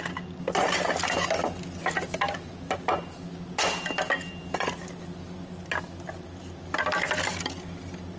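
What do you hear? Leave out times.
Kindling being split with a blade.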